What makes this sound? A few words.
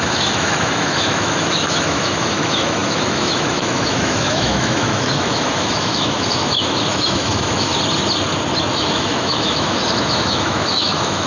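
birds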